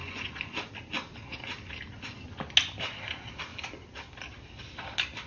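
A person chewing food, with a scatter of small mouth clicks and smacks; sharper clicks come about two and a half seconds in and again near the end.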